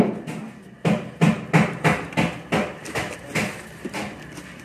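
Hammering: regular knocks, about three blows a second. They break off briefly near the start, resume about a second in and grow fainter towards the end.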